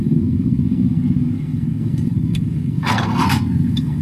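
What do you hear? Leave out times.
A steady low engine rumble, with scattered light clicks and clinks of small metal parts (bolts, washers, brackets) being handled over it, a few sharper clinks standing out.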